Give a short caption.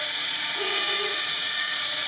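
CNC router spindle carving a relief into a solid wood door panel: a loud, steady high whir and hiss from the spinning bit cutting wood.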